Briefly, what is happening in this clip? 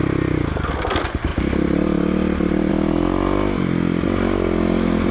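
Kawasaki KLX250 single-cylinder four-stroke dirt bike engine with an FMF Q4 exhaust, revving up and down as it is ridden along a dirt trail.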